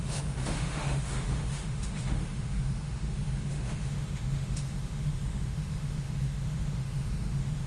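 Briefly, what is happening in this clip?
Steady low background hum.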